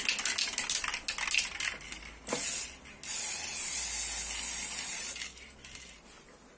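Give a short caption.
Aerosol spray-paint can.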